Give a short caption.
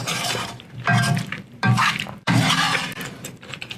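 Eating ramyeon noodles with chopsticks from a metal pot: chopsticks clicking against the pot and chewing.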